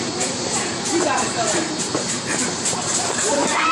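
Distant voices of a group of kids and adults talking and shouting, faint and mixed together, getting louder near the end.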